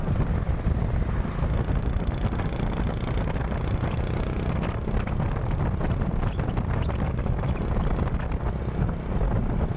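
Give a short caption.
Steady wind rushing over the microphone of a moving motorcycle, mixed with engine and road noise.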